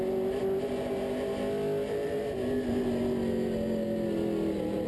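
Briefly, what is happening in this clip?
A limited late model race car's V8 engine, heard from inside the cockpit at racing speed.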